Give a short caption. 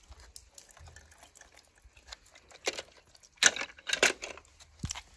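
Water splashing and sloshing in a shallow plastic tub as a hand moves through it, with dripping and a few sharp knocks of plastic toys.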